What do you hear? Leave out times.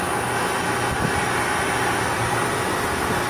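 DoAll automatic bandsaw running, a steady machine hum with several constant tones.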